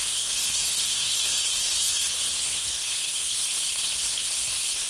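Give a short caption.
Bacon sizzling steadily in a skillet over an open wood fire, a constant frying hiss with the odd faint pop.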